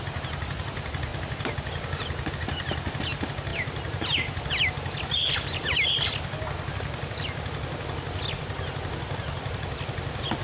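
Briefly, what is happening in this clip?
Countryside ambience: small birds chirping on and off over a steady low rumble, with a few sharp clicks.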